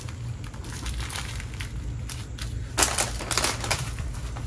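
Small resealable plastic bags of diamond painting drills crinkling and rustling as they are handled and laid out. The rustling comes in short scattered bits, loudest for about a second around three seconds in.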